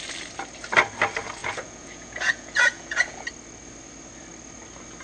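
Fowl calling in short bursts, a quick cluster about a second in and a few more calls between two and a half and three seconds in.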